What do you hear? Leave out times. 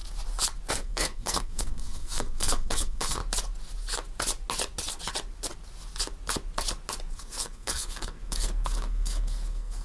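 A tarot deck being shuffled by hand: a continuous run of quick, crisp card clicks and slaps as cards are pulled through the deck.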